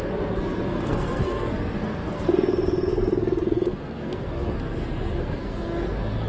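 Wind and road noise from an electric scooter riding through a city street, a steady rush with no motor sound. About two and a half seconds in, a loud buzzing tone sounds for about a second and a half, and it comes again briefly at the end.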